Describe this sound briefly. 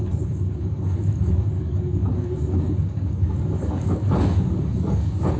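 Steady low rumble of a vehicle in motion, heard from inside, with a few sharp knocks at irregular intervals.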